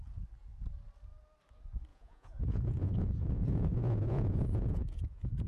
Soundscapes > Urban
20251118 CasaBloc BrianSara
Ambience, SoundMap, Urban